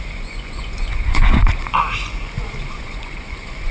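Pool water lapping around a camera held at water level, with one sudden loud slap and splash close by about one and a half seconds in.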